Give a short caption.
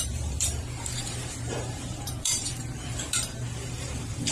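Metal spoon and fork clinking and scraping against a plate as food is scooped up, in sharp, irregular clicks with a few louder clinks.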